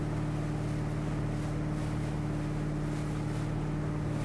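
Lyman motorboat's engine running at steady cruising speed, a constant low drone with a higher hum above it, with wind and water rushing past the open boat.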